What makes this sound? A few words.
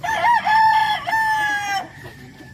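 rooster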